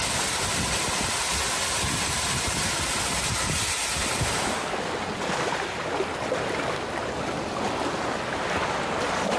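Waterfall pouring, a steady rush of falling water, which cuts off abruptly about four and a half seconds in. A quieter wash of sea and wind follows, with a brief swell near the end.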